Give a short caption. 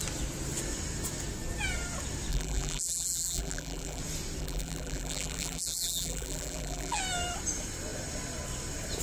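Stray cat meowing on and off, each call falling in pitch.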